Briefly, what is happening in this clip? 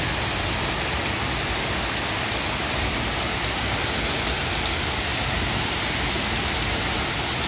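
Steady rain falling on trees and a wet standing-seam metal roof.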